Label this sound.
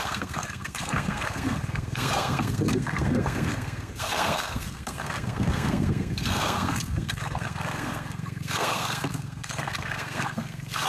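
water splashing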